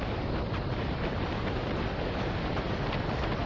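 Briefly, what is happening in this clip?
Wind buffeting the microphone of a camera on a moving bicycle: a steady, loud low rumble, with the hiss of bicycle tyres rolling on wet asphalt.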